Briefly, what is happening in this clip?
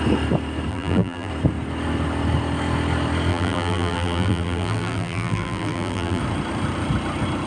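Small motorcycle engine running as the bike rides along.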